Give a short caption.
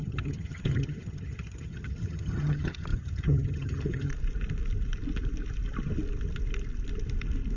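Underwater sound picked up by a camera in its waterproof housing while snorkeling: a loud low rumble of moving water with wavering, bubbly gurgles.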